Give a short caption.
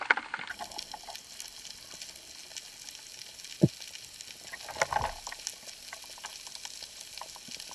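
Underwater sound through an action-camera housing.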